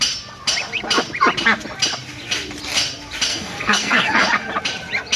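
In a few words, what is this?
goslings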